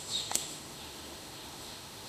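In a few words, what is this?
outdoor ambience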